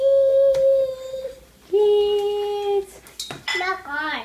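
A toddler's voice making two long held notes, the second lower than the first, then a short wavering call near the end.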